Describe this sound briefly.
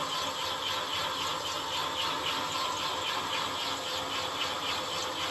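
Metal lathe running steadily while a parting tool in a rear tool post cuts through cast iron bar, parting off a cylinder cover without chatter.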